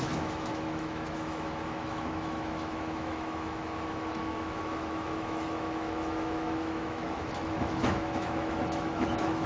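Running noise heard inside a 115 series electric train carriage at speed: a steady rumble carrying one held tone, with a run of sharp wheel clacks over rail joints from about seven and a half seconds in.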